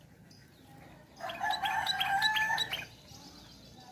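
A rooster crows once, for about a second and a half near the middle, with quick higher bird chirps over it. Before and after is only a low background.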